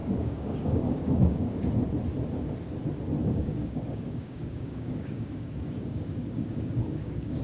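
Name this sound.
thunder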